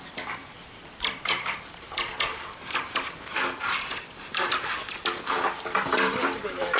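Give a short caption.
Metal rails and end-frame parts of a portable sawmill clanking and knocking together as they are handled and set into place.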